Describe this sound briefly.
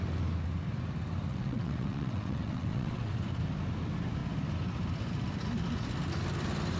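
Several small go-kart engines running together, a steady hum that grows louder as the karts come into the pit lane.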